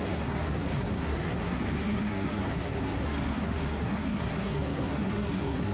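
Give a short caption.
Steady drone of a single-engine light aircraft's engine and propeller in level cruise, heard from inside the cockpit, with a constant low hum.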